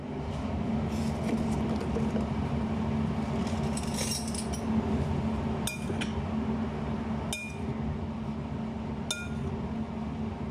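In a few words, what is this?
kitchen knife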